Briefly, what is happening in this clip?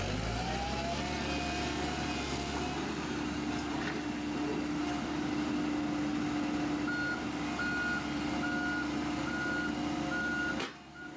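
Komatsu PC138US-8 excavator's diesel engine running steadily.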